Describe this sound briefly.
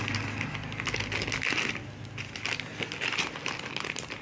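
Plastic courier mailer bag crinkling and rustling as it is handled and opened.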